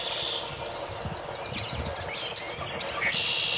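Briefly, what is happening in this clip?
Wild birds calling at a wetland.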